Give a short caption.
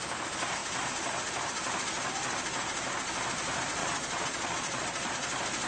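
1904 American Extra First Class steam fire engine pumping, a steady rushing hiss of steam and of water driven through its hose stream.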